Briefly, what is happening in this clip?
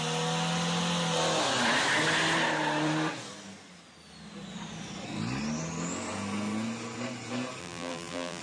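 Pickup truck's 1.9-litre turbo-diesel engine on a drag strip.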